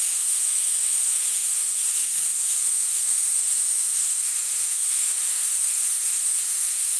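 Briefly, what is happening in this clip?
Handheld electric angle grinder with a sanding drum attachment, running steadily while sanding the edges of a wooden toy gun stock: a continuous high-pitched hiss of abrasive on wood over the motor's whine.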